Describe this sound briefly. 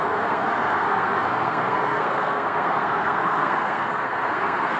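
Siemens P2000 light rail train running, heard over steady freeway traffic noise.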